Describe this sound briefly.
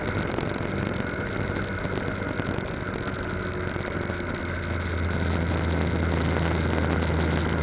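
Yamaha Lagenda 115Z underbone motorcycle's single-cylinder four-stroke engine running steadily while riding, mixed with wind and road noise.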